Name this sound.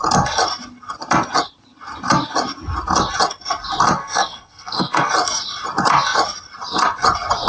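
scissors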